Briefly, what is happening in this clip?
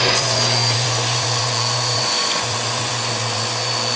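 Bissell vacuum running steadily with a thin high whine while its hose sucks small crunchy debris off a hardwood floor.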